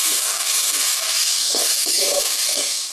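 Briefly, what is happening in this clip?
Chopped onion, ginger, garlic and green chilli sizzling in hot oil in a metal kadai, with a spatula scraping and clicking against the pan as they are stirred.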